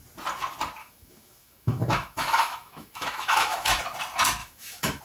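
Scattered handling noises: rustling and light knocks of small objects being moved about, in several short, irregular spells.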